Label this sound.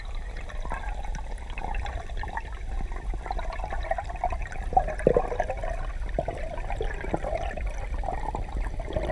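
underwater water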